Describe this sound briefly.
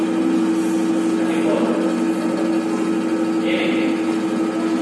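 Hydraulic pump of an FIE universal testing machine running with a steady hum while its load valve is opened to put tension load on the specimen, with a few brief soft hisses.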